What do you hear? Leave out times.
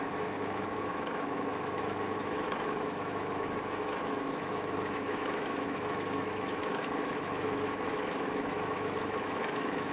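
Magimix Patissier food processor motor running steadily with its mini bowl, the blade blending mayonnaise as oil is poured in through the feed tube. An even, unbroken motor hum.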